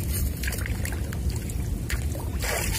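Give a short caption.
Light splashing and trickling of shallow water over a steady low rumble.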